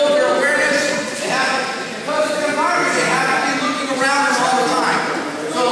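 Speech: voices talking in a large, echoing gym, the words not made out.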